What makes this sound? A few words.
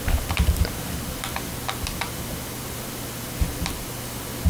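computer clicks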